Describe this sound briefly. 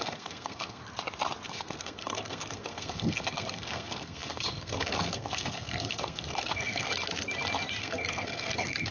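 Horse's hooves clip-clopping on gravel, with the crunch of a light training cart's wheels rolling over the stones behind an Arabian stallion.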